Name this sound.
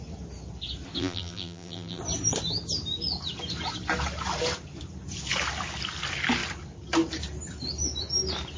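pouring water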